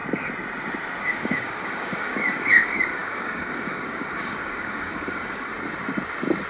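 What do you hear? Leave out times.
Australian magpies squawking over a steady outdoor hiss, heard as footage played back through a tablet's speaker.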